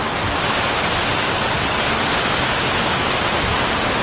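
Hurricane wind and rain: a steady, even rush of noise through thrashing palm trees.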